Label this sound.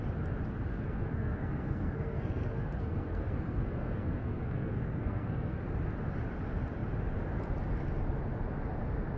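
wind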